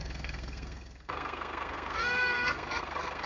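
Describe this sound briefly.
Tractor engine idling with a steady knocking beat.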